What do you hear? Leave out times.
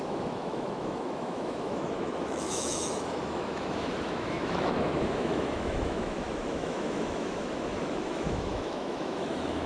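Fast river current rushing over a stony bed, a steady rush of water.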